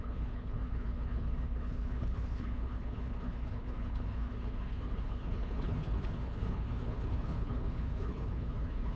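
Semi-truck diesel engine idling steadily, heard from inside the cab.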